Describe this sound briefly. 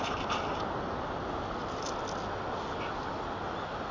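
Wet sand grating and scraping in a metal beach sand scoop as it is lifted and shaken, in three short gritty bursts, over a steady rush of wind and surf.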